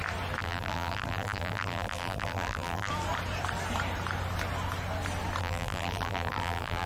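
Outdoor crowd ambience: indistinct murmur of people around the ring over a steady low hum, with a rapid run of short high chirps or ticks, about three or four a second.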